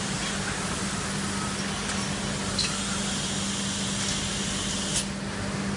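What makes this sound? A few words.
industrial robot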